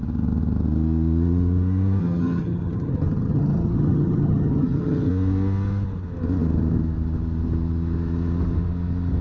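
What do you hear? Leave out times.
Aprilia 50cc motorcycle engine running under way.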